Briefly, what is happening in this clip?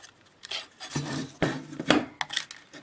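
A metal CPU heatsink with its fan being handled on a desk.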